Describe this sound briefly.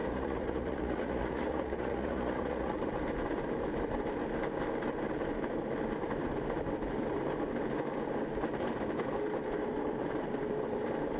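Razor go-kart's electric drive motor whining steadily under way, its pitch drifting slightly with speed, over a continuous rumble of small tyres on a concrete street.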